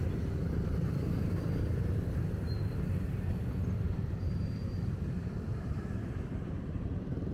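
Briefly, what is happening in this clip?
Steady low rumble of riding a vehicle through city traffic: engine, road and wind noise, with other vehicles passing.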